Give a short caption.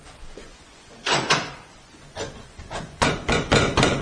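Wooden 2x4 blocks knocked and pushed by hand into place between wall studs: a few separate wood-on-wood knocks.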